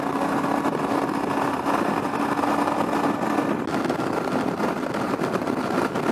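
Yamaha Ténéré 700's parallel-twin engine cruising in sixth gear near 5,000 rpm at highway speed, a steady engine hum under loud wind and road noise. The engine tone sinks into the wind noise about halfway through.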